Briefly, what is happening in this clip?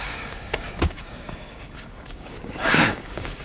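A person's sharp breaths and gasps, with a short thump in between, as a dancer is grabbed in a violent choke move.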